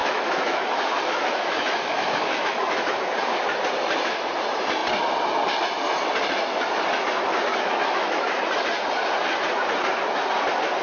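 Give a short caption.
Steady running noise of a Kyiv metro train, heard from inside the car: wheels on rails, with faint irregular clicks.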